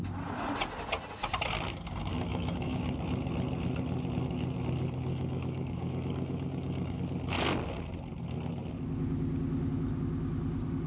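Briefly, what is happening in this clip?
1991 Chevrolet Silverado's 350 (5.7 L) V8 idling steadily just after a cold start, heard from inside the cab.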